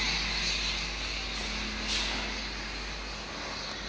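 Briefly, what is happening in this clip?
Felt whiteboard duster rubbing back and forth across a whiteboard, wiping off writing, over a steady electrical hum.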